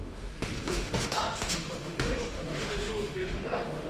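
Boxing gloves landing punches in sparring: sharp thuds about half a second in, two close together just after a second, and another a little after two seconds.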